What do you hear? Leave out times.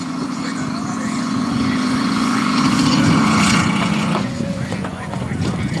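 Radial engine of a radio-controlled F6F Hellcat scale model running steadily and growing louder as the model rolls along the runway.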